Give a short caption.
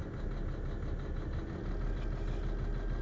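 Mack Pinnacle truck's diesel engine idling cold, moments after a cold start at about minus 16 °C, heard from inside the cab: a steady low rumble.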